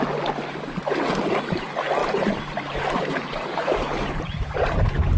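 Footsteps wading through shallow river water, with irregular splashing. A low rumble comes in near the end.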